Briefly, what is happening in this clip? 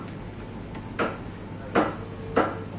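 Footsteps on a hard floor.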